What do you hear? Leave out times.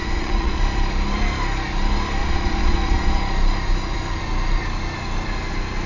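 ATV engine running steadily under way on a trail ride.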